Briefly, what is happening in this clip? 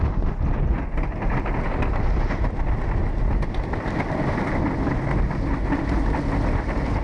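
Roller coaster train running fast over a wooden coaster's track.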